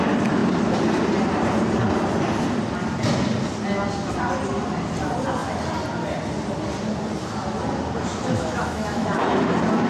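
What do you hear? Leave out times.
Chewing a flaky-pastry vegan sausage roll.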